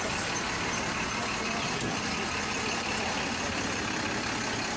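Ferrari F40's twin-turbo V8 idling steadily, with one sharp thump about two seconds in as the car's door is shut.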